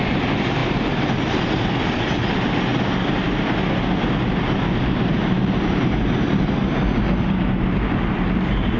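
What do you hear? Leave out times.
New York City Subway express train running through the station on the express track without stopping: a steady noise of wheels on rail.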